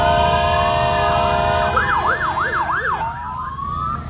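Emergency vehicle siren going through its patterns: a slow rising wail, then about two seconds in a quick up-and-down yelp of four sweeps, then rising again before it fades near the end. A steady pitched tone sounds under it for the first two seconds.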